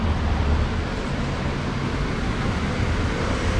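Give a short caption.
Street traffic ambience.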